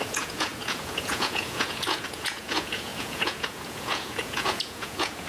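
Two people chewing crunchy seasoned vegetable side dishes: a dense, irregular run of crisp crunches and wet mouth clicks.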